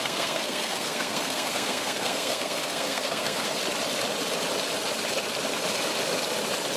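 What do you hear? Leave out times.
Spring water bursting up out of a rock in a dome and splashing down over the stones: a loud, steady rush of water.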